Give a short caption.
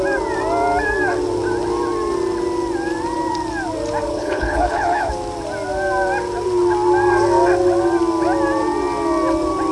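A pack of timber wolves howling in chorus, many long wavering howls overlapping at different pitches, faint and distant.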